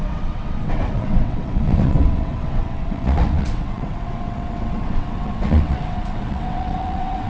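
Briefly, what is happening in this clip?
Tokyo Metro 10000 series train's Mitsubishi IGBT VVVF inverter and traction motors whining as the train accelerates in high-acceleration mode.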